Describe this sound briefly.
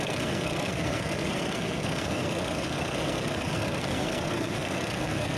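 Outrigger boat's engine running steadily while the boat is under way.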